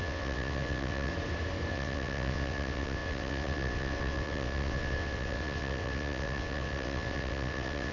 Soundscapes > Urban
A nearly empty parking garage. A couple of vehicles pass by and exit, but in between it is fairly quiet with some water sounds from pipes and such.
underground, vehicles, echo, cars, urban, city, field-recording, cement